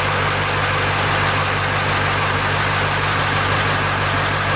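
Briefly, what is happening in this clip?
Pickup truck engine running steadily as the truck is driven slowly out onto the driveway.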